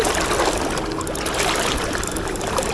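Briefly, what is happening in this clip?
Shallow river water sloshing and swishing around a wading angler's legs: a steady watery rush with a few louder swishes.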